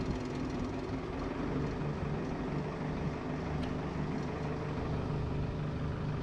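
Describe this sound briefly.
Engine of heavy farm equipment idling steadily, a constant low hum with no revving.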